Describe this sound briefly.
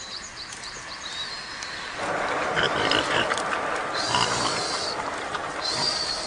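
Large domestic pig grunting as it walks along the road.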